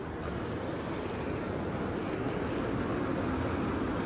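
Low, steady rumble of road traffic that grows slowly louder.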